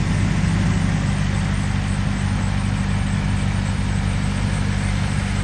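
A steady low hum with a faint hiss above it, unchanging throughout.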